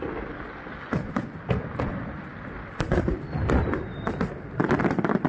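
Aerial firework shells bursting overhead: a string of sharp bangs and cracks over a low rumble, coming thick and fast in the last second or so.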